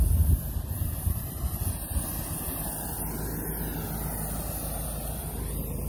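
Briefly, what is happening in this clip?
Water hissing out of a burst high-pressure pressure-washer hose as the jet sprays from the split, over the steady drone of the washer's engine and pump. The hose has blown out under pressure.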